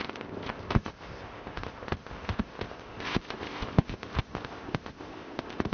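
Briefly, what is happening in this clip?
Aerial fireworks shells bursting in quick succession.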